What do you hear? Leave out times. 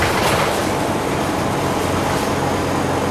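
Scania OmniCity bus heard from inside the saloon: the diesel engine and drivetrain run as the bus slows, with a falling whine.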